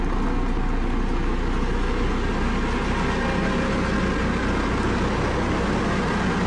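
Dynapac CC522 tandem road roller's diesel engine running steadily as the roller travels over fresh asphalt, a constant low hum with no change in pitch.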